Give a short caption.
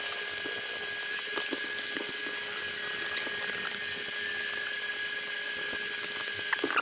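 Rummaging on a workbench.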